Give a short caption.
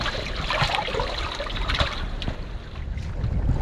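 Water splashing and trickling around a small boat at sea, an uneven spattering with many small ticks.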